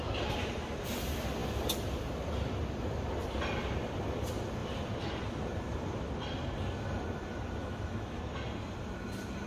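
London Underground Bakerloo line tube train pulling into the platform and slowing: a steady rumble of wheels on rails with a few sharp clanks over the track, and a thin squeal coming in about halfway through as it slows.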